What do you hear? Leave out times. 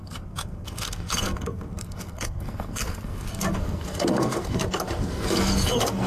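Metal fishing pliers and a spoon lure's treble hook clicking and rattling as the hook is worked out of a northern pike's jaw.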